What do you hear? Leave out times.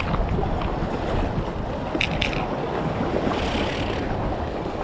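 Wind buffeting the microphone over waves washing against jetty rocks.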